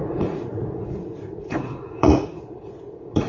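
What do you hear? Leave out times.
Metal fork clinking and scraping against a bowl as it mashes and stirs a soft cheese filling, in irregular taps.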